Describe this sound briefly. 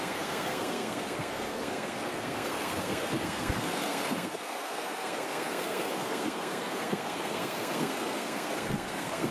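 Small waves washing onto a sandy beach in a steady rush, mixed with wind on the microphone.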